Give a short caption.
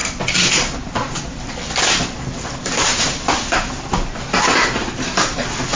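Hands opening a cardboard box of hockey cards and lifting out the card packs.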